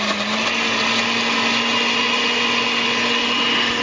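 Countertop blender with a glass jar running steadily at high speed, blending a protein shake of milk, banana, oats and protein powder. Its motor pitch steps up slightly about half a second in, then holds.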